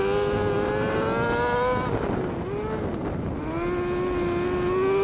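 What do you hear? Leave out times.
Micro sprint car's Yamaha R6 inline-four motorcycle engine at racing speed, heard onboard: the engine note climbs as the car accelerates down each straight.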